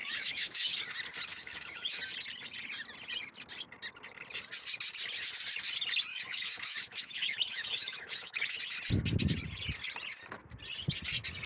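Budgerigars chirping and chattering steadily in high, rapid trains of chirps. About eight and a half seconds in there is a low thump of handling.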